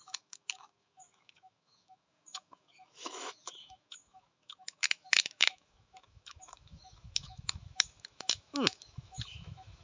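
Small rice-field crab shells being cracked and snapped apart by hand, many sharp clicks, with loud sucking slurps about three and a half seconds in and again near the end as the meat is sucked out of the shell.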